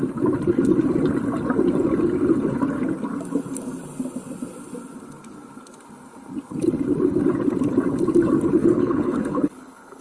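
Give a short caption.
Scuba diver's regulator breathing underwater.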